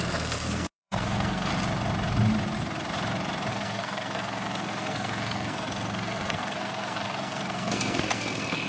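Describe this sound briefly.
Backhoe engine running steadily at a low idle-like pace.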